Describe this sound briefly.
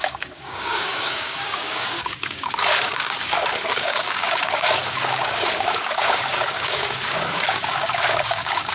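Lumps of wet gravel and sand crumbled by hand into a basin of water: a continuous gritty trickling and splashing as the grit pours into the water, broken by a few brief pauses.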